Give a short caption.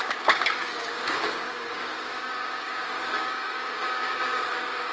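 Cat 523B tracked feller buncher's diesel engine running steadily under hydraulic load, broken by a few sharp cracks of wood snapping as its felling head grabs and shoves felled trees.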